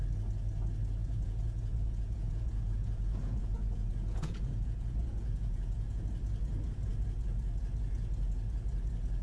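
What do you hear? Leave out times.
A 1967 Chevy II Nova's engine running at low speed as the car creeps along, heard from inside the cabin.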